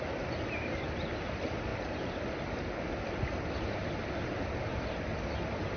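Steady rushing outdoor background noise, even and unbroken, with no distinct events.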